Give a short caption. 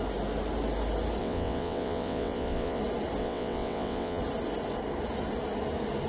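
Airbrush spraying paint with a steady hiss over the lower steady noise of a spray booth fan.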